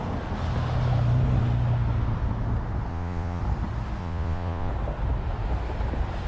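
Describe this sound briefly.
Road traffic going by, with a steady low rumble of wind on a helmet-mounted camera's microphone.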